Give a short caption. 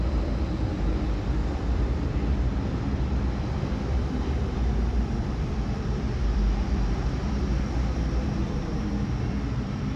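MTR M-train electric multiple unit pulling into an underground station: a heavy low rumble of wheels on track builds as it arrives.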